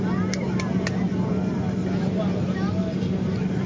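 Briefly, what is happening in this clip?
Cabin noise of a Boeing 737-800 heard from inside, beside the wing: the steady drone of its CFM56-7B engines and airflow with a constant low hum, on the approach for landing. Faint passenger voices in the background.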